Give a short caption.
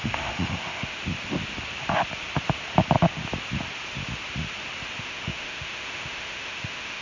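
Steady hiss with scattered knocks, scrapes and low rubbing: handling noise from a recording device moved about close against cloth and small objects. The knocks come in irregular clusters.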